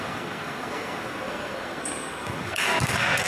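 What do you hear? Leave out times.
A basketball being dribbled on a court in a large hall, its bounces coming at uneven intervals and echoing, with short high shoe squeaks.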